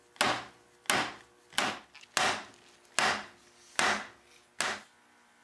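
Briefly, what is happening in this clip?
Mallet blows on a wooden chair frame, knocking its glued joints together during clamp-up: one knock.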